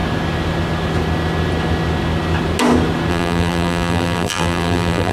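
Tin snips cutting sheet steel: a sharp metallic snip with a short ring about halfway through, a lighter one later, and a few quick metal clanks near the end, over a steady low hum.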